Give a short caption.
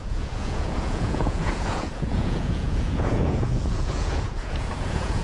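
Wind rushing over the microphone of a skier's worn camera during a fast downhill run, mixed with the hiss and scrape of skis over snow; the noise rises and falls unevenly as the skier turns.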